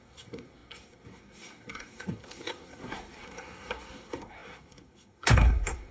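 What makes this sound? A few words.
door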